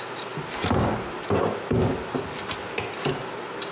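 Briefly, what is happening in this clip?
Knife cutting and scraping meat off the jaw of a boiled bear skull in a sink: irregular clicks and knocks.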